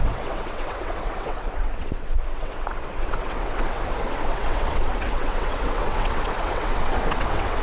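Shallow creek running over stones and gravel, a steady rush of water.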